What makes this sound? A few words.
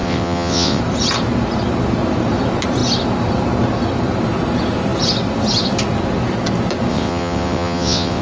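bird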